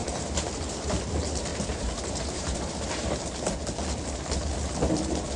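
A fishing boat's engine running with a steady low rumble under a constant hiss of splashing water, with scattered knocks from the pole-and-line fishing on deck.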